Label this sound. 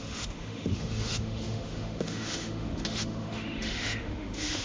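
trowel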